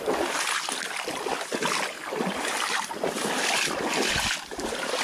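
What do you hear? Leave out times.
Wading steps through shallow water: legs in waders sloshing and splashing with each stride in a steady walking rhythm.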